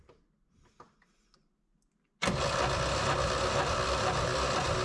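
Saab V4 engine cranked on its starter motor for a compression test on cylinder 1, which is suspected of worn piston rings or cylinder wall. The starter comes in suddenly about two and a half seconds in and cranks steadily, with a regular low pulse as the pistons come up on compression.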